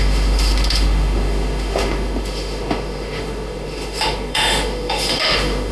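Clinks and knocks of steel kitchen utensils being handled: a few light clicks, then a cluster of louder knocks near the end. A faint steady hum runs underneath.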